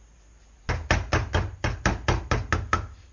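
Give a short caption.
Metal parts of a Honda GX35 engine being handled and tapped during reassembly.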